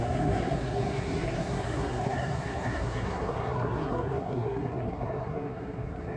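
High-pressure drain jetter running steadily, a constant engine-like drone, as its hose with a rear-facing-jet nozzle is fed up a grease-lined kitchen waste pipe to scour the pipe walls.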